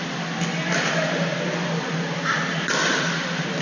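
A pickleball paddle strikes the hard plastic ball for a serve about three seconds in: one sharp, echoing pop. A couple of faint taps come earlier.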